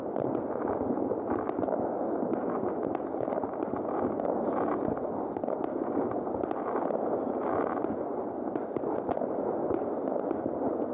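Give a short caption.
Many fireworks rockets and firecrackers going off at once: a continuous crackling din of overlapping bangs.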